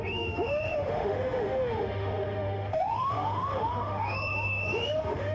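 Sound-system siren effects swooping up and down again and again, with a quick run of rising sweeps about halfway through and a couple of high held tones. Underneath runs the heavy, steady bass of a dub reggae record played loud on the sound system.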